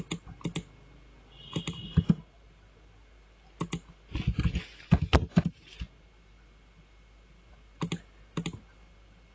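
Computer keyboard typing: a few single key presses, a quick run of keystrokes around the middle, then two more single presses later on.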